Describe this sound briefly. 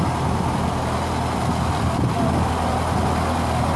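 A vintage tractor engine idling steadily.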